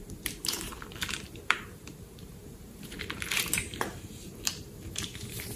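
Sticky, wet squelches and plastic crinkling as a plastic piping bag full of purple glue is squeezed out and peeled away from the wet puddle, with sharp little clicks and crackles in uneven clusters.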